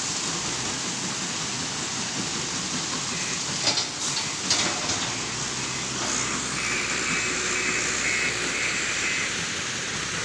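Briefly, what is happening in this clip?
Steady din of a stone crusher plant's machinery and conveyors together with a JCB 530-70 telehandler's diesel engine working as it loads crushed stone into a dump truck.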